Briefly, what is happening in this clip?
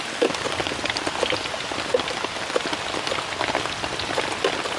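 Heavy rain falling steadily, with many sharp drops striking close by.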